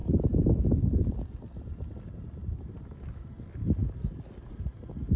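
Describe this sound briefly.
Traxxas TRX-4 scale RC crawler working over rocks and gravel: irregular crunching and clattering from the tyres and chassis.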